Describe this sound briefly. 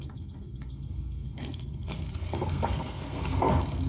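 Traxxas TRX-4 crawler creeping at low throttle on its new brushed ESC.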